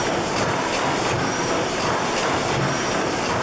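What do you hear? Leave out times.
Large antique stationary gas engines running: a loud, steady, dense mechanical clatter of valve gear and firing beats, with a faint high chirp repeating at regular intervals.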